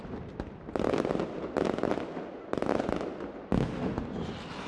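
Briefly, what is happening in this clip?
Mascletà.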